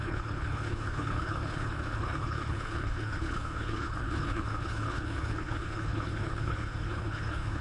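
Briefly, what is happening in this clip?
Cessna 182 single-engine piston plane's engine and propeller droning steadily, heard from inside the cabin.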